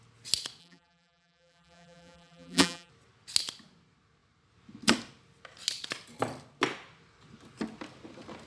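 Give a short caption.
Hand tools and a TV circuit board being handled on a workbench while a capacitor is desoldered and pulled: a dozen or so sharp clicks and knocks at irregular intervals.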